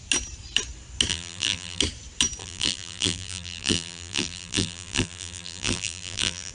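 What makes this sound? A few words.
machete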